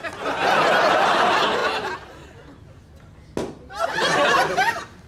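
Studio audience laughing, then two sharp knocks about two seconds apart with more laughter between them.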